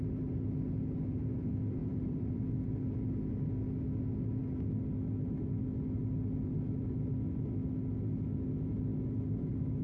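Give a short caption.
Steady cabin noise inside an Airbus A330 climbing after takeoff, heard from a seat over the wing: the turbofan engines' constant drone and steady hum over the rush of air.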